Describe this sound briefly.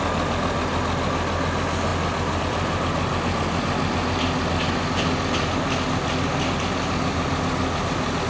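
Large diesel bus engine idling steadily: a constant low hum with no change in speed.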